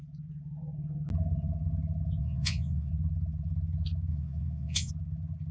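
A sharp crack at the very start, then a car engine idling with a steady low hum that grows louder about a second in. Scattered light plastic clicks come from a jointed plastic crocodile toy as it is handled and set down in front of the tyre.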